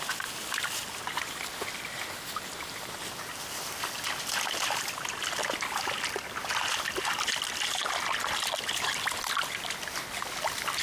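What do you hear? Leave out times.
English Springer spaniel puppies splashing and wading in a shallow trickle of water among wet grass: many small scattered splashes and rustles over the running water.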